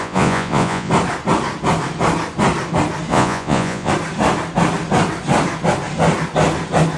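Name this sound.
steam locomotive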